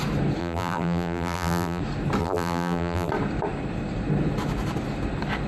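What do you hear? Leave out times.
A thin blade scraping and slitting along the sealed edge of a plastic blister pack, prying it off its cardboard backing.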